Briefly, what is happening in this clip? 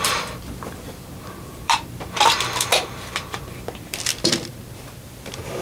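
Rustling and crinkling of a plastic water bottle and a pill bottle being handled, with a few sharp clicks from caps and plastic.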